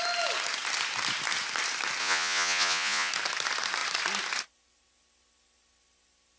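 Congregation clapping, a dense crackle of many hands, with one voice calling out at the start. About two-thirds of the way through the applause cuts off abruptly, leaving near silence with a faint steady hum.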